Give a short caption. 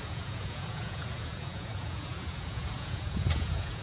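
Outdoor ambience: a steady high insect whine over a low rumble.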